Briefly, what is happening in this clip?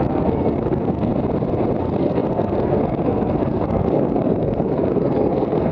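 Loud, steady wind noise buffeting a helmet-mounted action camera's microphone while riding a motorcycle at road speed.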